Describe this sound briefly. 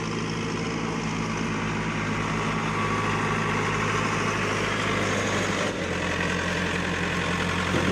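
Old JCB backhoe loader's diesel engine running while the loader bucket scoops and lifts sand. The engine speed steps up and down several times as the load changes.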